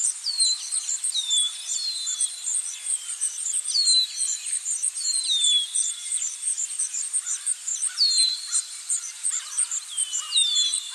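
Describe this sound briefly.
Ambient forest soundscape.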